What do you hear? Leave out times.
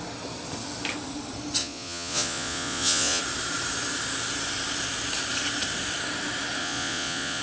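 Dental saliva ejector suction hissing steadily as it draws air and fluid from the mouth, in two long stretches with a quieter gap between and a few light instrument clicks.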